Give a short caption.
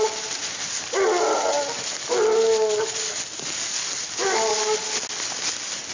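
Basset Bleu de Gascogne hounds baying.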